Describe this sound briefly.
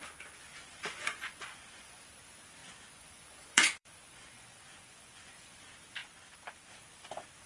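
Scattered crinkles and clicks of plastic being handled while tomato seedlings are planted.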